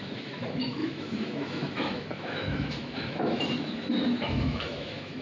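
Scattered light clinks and knocks, with a louder bump about four seconds in.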